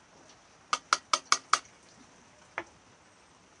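Five quick metallic taps on a red metal fuel bottle, showing it is metal and not plastic, followed about a second later by one fainter tap.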